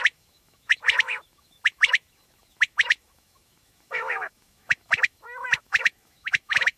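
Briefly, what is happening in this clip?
Common quail calling.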